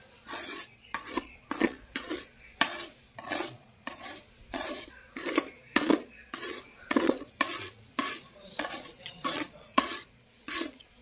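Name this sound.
paint scraper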